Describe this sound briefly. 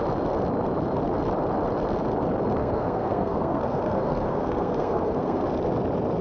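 Steady loud rush of wind buffeting the camera's microphone as a bicycle coasts fast downhill on a paved road.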